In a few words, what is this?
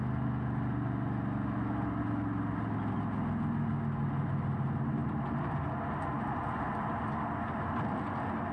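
race car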